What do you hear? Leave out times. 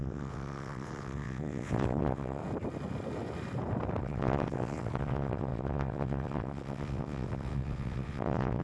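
Motorcycle engine running steadily while riding along a road, with wind rushing over the microphone and swelling loudly several times.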